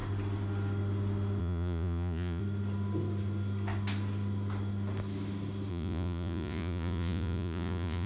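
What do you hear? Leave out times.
Kone MonoSpace machine-room-less traction lift car travelling between floors: a steady low hum inside the car.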